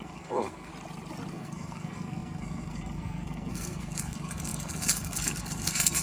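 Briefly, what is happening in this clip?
Boat motor running steadily with a low hum.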